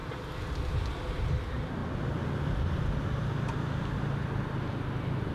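A motor vehicle engine running with a steady low hum, over general road-traffic noise; the rumble swells briefly between one and two seconds in.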